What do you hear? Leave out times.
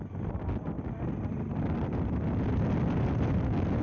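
Wind buffeting the microphone over a steady low rumble of a vehicle on the move, loud throughout.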